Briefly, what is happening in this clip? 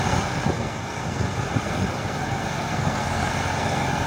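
Massey Ferguson 385 tractor's four-cylinder diesel engine running steadily under load, driving a wheat thresher through its PTO. The engine and the thresher run together in one constant drone.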